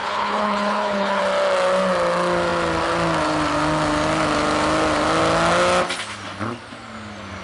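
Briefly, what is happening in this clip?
Dodge Ram's Cummins diesel engine held at full throttle under load while pulling the sled, its pitch wavering and sagging late in the pull.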